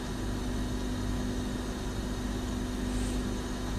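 Steady low hum with an even hiss, the background room noise of the recording, with one faint click just after the start.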